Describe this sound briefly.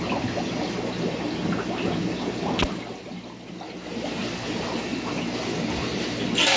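Aquarium water running: steady trickling and splashing of water over a low hum.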